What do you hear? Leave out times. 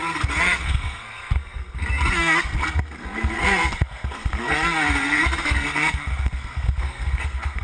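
2011 Yamaha YZ125's 125 cc single-cylinder two-stroke engine revving up and down as the bike accelerates, shifts and rolls off the throttle in quick succession, with several short drops where the throttle is closed, over a steady low wind rumble.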